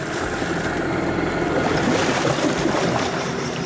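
Outboard motor running at idle under the rush of river water, with two sharp clicks at the very start. Through the second half a hooked king salmon splashes and thrashes at the surface beside the boat.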